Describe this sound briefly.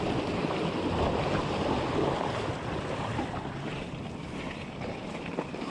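Mountain bike tyres splashing through a shallow rocky stream, with wind buffeting the microphone.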